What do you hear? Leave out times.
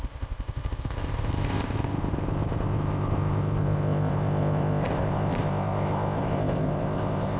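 Honda FourTrax Foreman ATV's single-cylinder engine idling with an even, fast pulse.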